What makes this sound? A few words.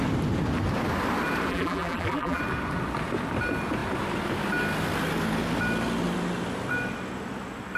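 level crossing signal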